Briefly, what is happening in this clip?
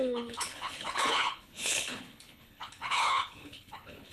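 Chickens clucking in a string of short calls.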